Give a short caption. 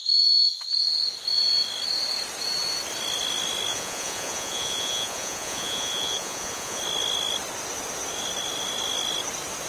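Recorded nature ambience of frogs and insects.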